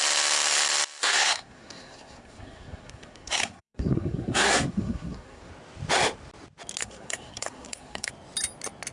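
Hammer drill boring a bolt hole into rock, running loud and steady for about the first second, then a brief second burst. After it, a few short rushing noises and a run of light, sharp clicks.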